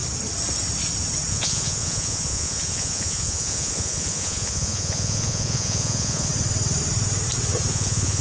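Steady, high-pitched insect chorus, with a low rumble underneath and two brief sharp clicks, about one and seven seconds in.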